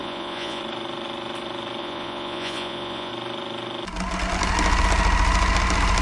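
Old film projector running: a steady mechanical whir with a fast, fine clatter. About three and a half seconds in, a louder, deeper rumble with hiss takes over.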